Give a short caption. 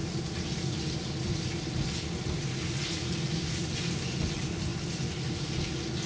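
Marinated chicken pieces sizzling as they fry in a hot nonstick pan on a gas burner.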